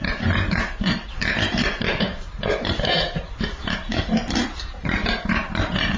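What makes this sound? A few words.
hummingbird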